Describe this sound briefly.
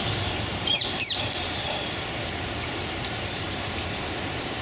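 Wild birds calling over steady background noise.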